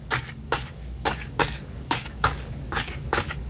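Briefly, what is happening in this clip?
Hands squishing bead-filled slime, with a crackle of small clicks.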